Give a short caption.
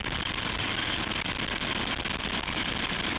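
Small caged oval race car's engine running at a steady high speed on track, heard from an onboard camera with wind and road noise. The note holds loud and even, with no big rises or falls in pitch.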